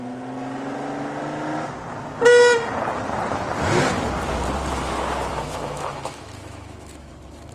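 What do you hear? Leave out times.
1990 Chevrolet Lumina's engine revving up as it approaches.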